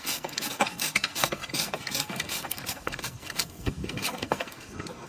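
Hand-powered bow drill boring into a wooden boat plank: a quick, rhythmic rasping of the bit in the wood with each back-and-forth stroke of the bow.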